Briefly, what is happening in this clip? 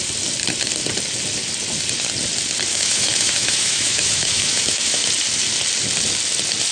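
Halved rock lobsters sizzling on a barbecue grill: a steady hiss scattered with small crackles and pops.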